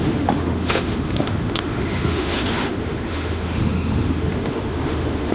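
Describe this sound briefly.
Spade blade being pushed and stamped into grass turf, with scattered crunches and rustles as the sod is cut and boots shift on the grass, over a steady low hum.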